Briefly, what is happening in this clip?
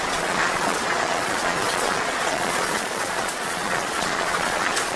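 Steady rain falling, an even, unbroken hiss with fine ticks of individual drops scattered through it.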